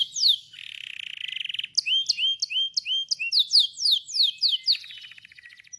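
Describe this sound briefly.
Domestic canary singing in long rolling trills: fast runs of repeated notes that change pattern from phrase to phrase.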